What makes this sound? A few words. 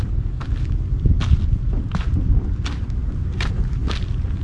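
engine, footsteps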